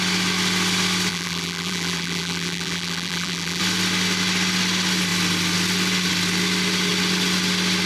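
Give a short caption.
Fendt Farmer 206V tractor running at steady engine speed, driving a front-mounted flail mower through roadside grass; a steady, even hum with no change in pitch.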